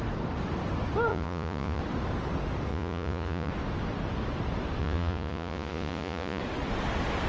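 Steady rushing of water flowing over a low concrete dam and across its spillway apron, with some wind on the microphone.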